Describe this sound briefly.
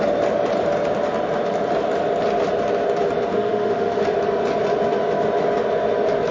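O gauge three-rail model double-stack container cars rolling past on metal track: a steady hum with fine, rapid clicking from the wheels.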